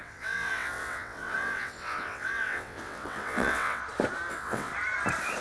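A crow cawing over and over, about one call a second. Several short knocks and bumps come in the second half.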